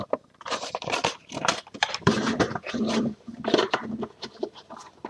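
Cardboard trading-card box being handled and set aside: irregular rustles, scrapes and light knocks.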